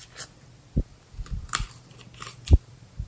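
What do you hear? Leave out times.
Pressed eyeshadow being scraped and crumbled out of plastic palettes with a small plastic spatula: scattered scratching and light clicks of the plastic cases.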